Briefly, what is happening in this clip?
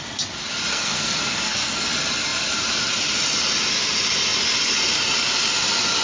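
Water boiling in a stainless steel steamer pot on the stove, a steady rushing hiss of steam.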